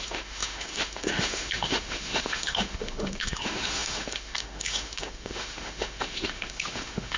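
Close-miked chewing of rambutan fruit flesh: irregular wet mouth clicks and soft squelches as the fruit is bitten and chewed.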